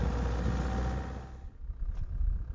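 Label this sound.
car engine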